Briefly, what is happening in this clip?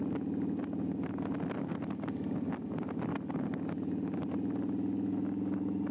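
Cruiser motorcycle engine running at a steady road speed, heard from the rider's seat.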